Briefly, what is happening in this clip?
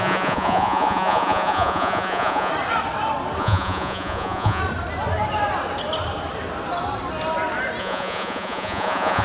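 Basketball being dribbled on a hardwood court, with short shoe squeaks, under a steady murmur of crowd chatter echoing in a large arena.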